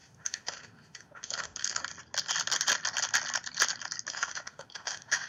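Foil wrapper of a trading card pack crinkling and tearing as it is handled and ripped open by hand. It is a dense crackle that grows louder about two seconds in.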